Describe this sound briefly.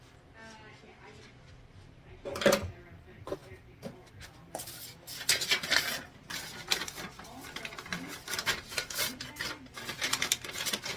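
Small hard objects being picked up, handled and set down while tidying a room.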